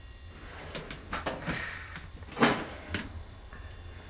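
Metal drawers of a Craftsman tool chest being shut and pulled open, giving a handful of sliding clunks and knocks with the tools inside rattling; the loudest clunk comes about two and a half seconds in.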